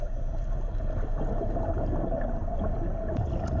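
Underwater ambience: a steady low rumble with a faint constant hum and a few scattered small clicks.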